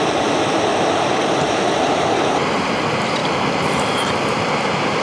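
Mountain river flowing: a steady rush of water.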